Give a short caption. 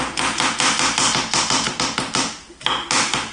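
Quick, even knife chops on a plastic cutting board.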